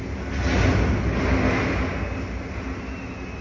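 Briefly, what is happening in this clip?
Ship-to-shore container crane's machinery heard from the operator's cab as the spreader lowers a container.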